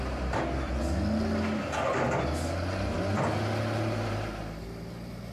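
Heavy machine's engine running under load, its pitch rising and falling as it revs, with a few knocks.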